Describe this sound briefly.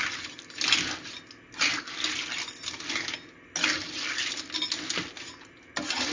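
Freshwater rice-field snail shells (tutut) clattering and clinking against an aluminium wok and a metal spatula as they are stirred in their broth.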